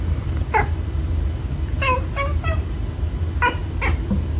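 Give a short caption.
Domestic cat chirping in a run of short, falling, high calls, some in quick twos and threes.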